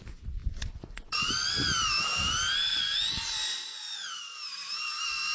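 Fishing reel whining as line is wound in, a high mechanical whine whose pitch wavers up and down, starting abruptly about a second in; before it, a few light knocks of handling.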